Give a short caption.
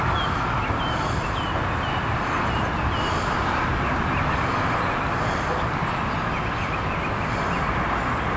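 Loaded coal train's hopper cars rolling away over the rails: a steady rumble of steel wheels on track.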